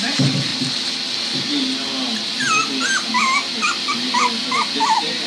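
Young puppies whimpering and yipping as they play-bite each other: a run of short, high squeaky whines in quick succession.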